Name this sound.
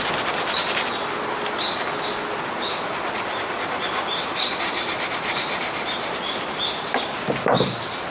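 pruning shears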